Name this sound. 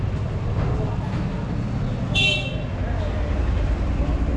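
traffic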